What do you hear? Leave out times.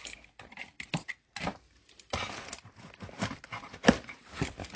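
A utility knife slicing through packing tape on a cardboard box, with tape tearing and the cardboard flaps scraping and rustling as they are pulled open, heard as irregular short scratches and clicks.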